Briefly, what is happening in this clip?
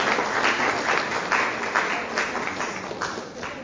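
Audience applauding.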